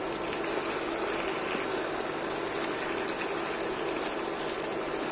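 Sheep head curry simmering in a pot, a steady bubbling hiss, as a wooden spoon stirs through the meat and thick gravy with a few faint soft knocks.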